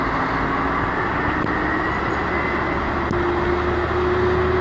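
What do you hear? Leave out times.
Road traffic: a slow truck with a queue of cars behind it approaches and passes.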